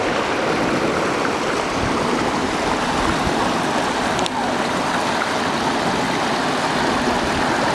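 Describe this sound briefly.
Water flowing out of a lake spillway's outlet and down the concrete channel over rocks: a steady rushing noise, with a few faint clicks.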